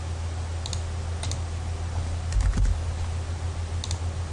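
Four light, sharp clicks from a computer mouse and keyboard, each a quick double, spread over a few seconds. A steady low hum runs beneath them.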